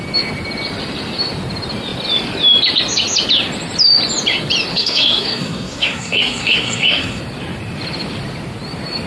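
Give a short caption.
Small birds chirping and twittering in three spells of quick, high calls, with quieter gaps of faint outdoor hiss between them.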